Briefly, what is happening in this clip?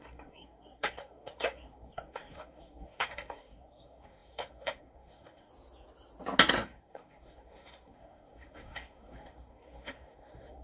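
Sharp, irregular metallic clicks and knocks from a small Stihl MS 170 chainsaw being handled on a bench.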